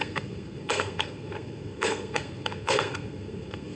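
A handful of sharp, irregular clicks and taps of a small screwdriver and hard plastic as a tiny screw is fitted into the battery cover of a toy train's tender.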